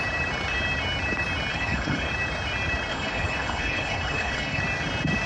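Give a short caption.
Level crossing yodel warning alarm sounding continuously, a high two-tone alternating wail, over a steady hiss of road and wind noise.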